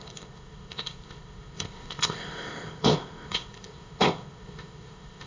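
A few sharp clicks and taps of a diecast toy monster truck being handled and set down on a hard tabletop; the loudest tap comes about two and a half seconds in.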